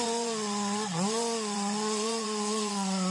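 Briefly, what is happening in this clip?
Two-stroke chainsaw cutting into the trunk of a large anjili (wild jack) tree. The engine is held at high revs, its pitch dipping again and again as the chain bites into the wood.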